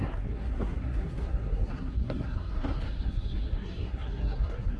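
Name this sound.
footsteps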